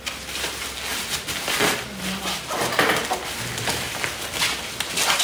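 Plastic bubble wrap crinkling and rustling in irregular bursts as it is handled and pulled off a parcel.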